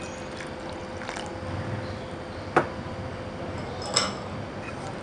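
Water poured into flour in a mixing bowl, with soft wet squishing and small ticks, then two sharp clicks of a spatula knocking against the bowl, about three and four seconds in, over a faint steady hum.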